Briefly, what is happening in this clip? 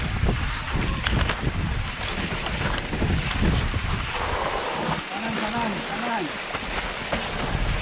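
Wind buffeting the microphone over the rumble and clatter of a mountain bike rolling down a rough dirt trail, with frequent small knocks from the bike over the ground.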